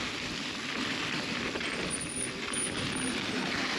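Mountain bike riding down a dirt and rock trail: steady tyre noise over the ground with many quick clicks and rattles from the bike.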